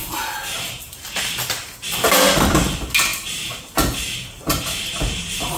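Irregular metal clunks, knocks and scraping as a truck's transfer case is worked by hand off the back of a 4L80E automatic transmission and tilted down, with the loudest cluster of knocks about two seconds in.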